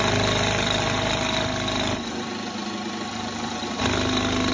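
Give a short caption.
Milling machine running.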